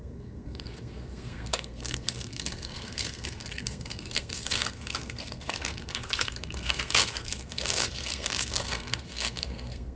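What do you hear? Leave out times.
A Magic: The Gathering March of the Machine draft booster pack's foil wrapper crinkling and tearing as it is opened by hand.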